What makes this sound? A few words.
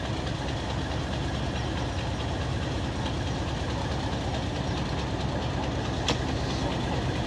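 diesel locomotive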